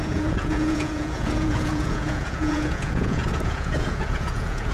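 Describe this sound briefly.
Rumble and rattle of a vehicle moving slowly along a rough street, heard from on board.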